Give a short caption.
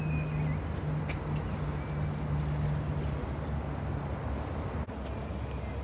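Outdoor ambience.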